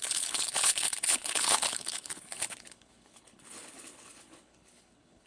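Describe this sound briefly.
A 2016-17 Upper Deck MVP hockey card pack being torn open.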